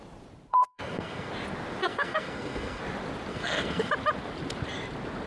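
A short, loud single-pitch beep, then steady outdoor wind and surf noise by the sea. Two quick runs of three short pitched sounds come through the noise, one about two seconds in and one about four seconds in.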